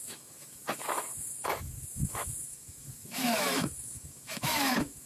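Cordless drill driving screws into the wooden well-cover boards in short bursts, its whine dropping in pitch as each screw bites, with a few sharp clicks of screws and tools in between.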